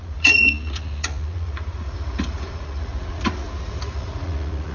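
Computer UPS beeping once, briefly and high-pitched, as its power button is pressed to switch it on. A few light clicks follow, over a steady low hum.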